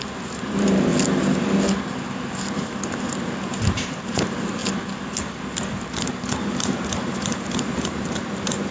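Scattered light clicks and scratchy ticks, several a second, over a faint low hum that swells about half a second in and again near the end.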